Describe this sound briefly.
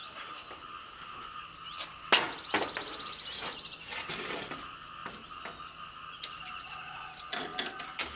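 Irregular knocks and clatters of hand work, some single and some in quick runs.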